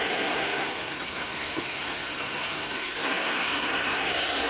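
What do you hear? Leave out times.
Angle grinder running a sanding drum, with wood boards pressed against the spinning drum.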